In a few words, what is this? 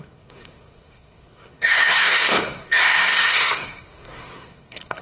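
cordless drill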